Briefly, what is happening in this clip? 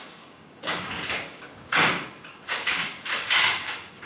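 A run of sharp knocks and bumps.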